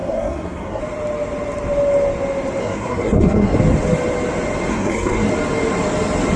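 Trenitalia ETR 104 "Pop" (Alstom Coradia Stream) electric multiple unit pulling into a station, its electric drive whining in tones that fall slowly in pitch as it slows, over a running rumble. A brief low thud about three seconds in.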